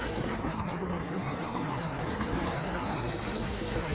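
Steady, loud wind rush on the microphone with vehicle road noise from riding along in the open air. A thin high whine wavers through it.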